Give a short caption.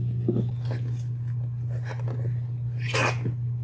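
Boxer puppies and their mother nosing and scuffling on a carpeted floor: small snuffling and scuffing sounds over a steady low hum.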